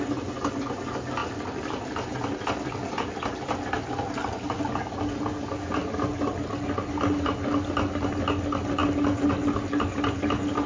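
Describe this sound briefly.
Wet squelching and gurgling of jelly being forced through a hand-cranked meat grinder's perforated plate, over a steady low hum.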